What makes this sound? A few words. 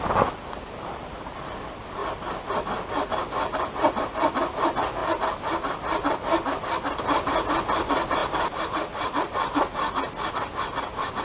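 saw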